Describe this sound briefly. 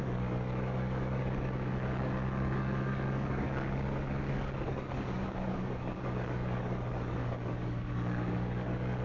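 Yamaha MT-07's 689 cc parallel-twin engine running steadily under way.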